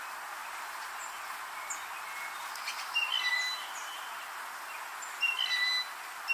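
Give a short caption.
Blue jay giving its squeaky gate, or rusty pump-handle, call.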